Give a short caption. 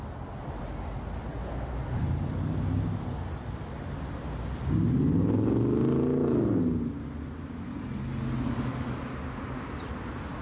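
City street traffic: a steady rumble of passing cars.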